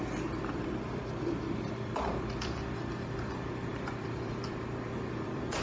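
A low steady hum with a handful of sharp, isolated clicks. The loudest click comes about two seconds in and another just before the end.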